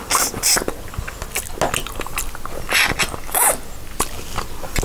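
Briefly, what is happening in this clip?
A person chewing and biting mouthfuls of meat curry and rice eaten by hand, with many irregular sharp mouth clicks and short bursts of eating noise.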